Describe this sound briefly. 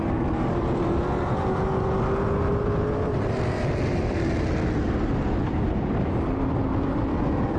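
Late model stock cars racing on a short oval track: loud V8 engines running hard.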